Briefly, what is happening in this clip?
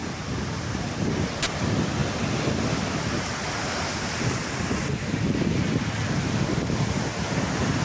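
Sea waves breaking on a sandy shore, with wind buffeting the microphone.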